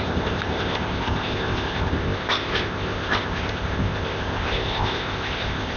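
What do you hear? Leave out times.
Freight train rolling by: a steady low rumble with scattered sharp clicks throughout.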